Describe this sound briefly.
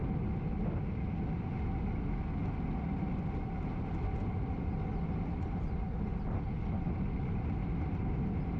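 Road bike riding along: steady wind rush on the action-camera microphone over the rumble of tyres on the road, with a faint steady whine running through it.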